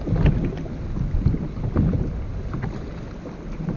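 Wind buffeting the microphone and choppy sea slapping against a jet ski's hull, an uneven low rumble with scattered small knocks.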